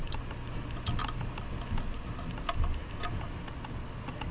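Scattered light clicks and taps from handling a monitor's power circuit board as replacement electrolytic capacitors are pushed into its holes.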